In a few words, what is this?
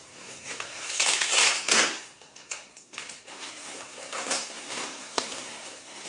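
plastic wrapping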